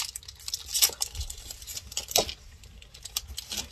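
Foil booster-pack wrapper crackling and tearing as it is ripped open by hand and teeth, in a string of sharp crinkles.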